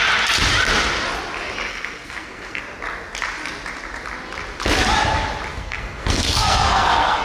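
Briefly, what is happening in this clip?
Kendo bout: sharp knocks of bamboo shinai strikes and stamping footwork on the wooden floor, with the fencers' kiai shouts.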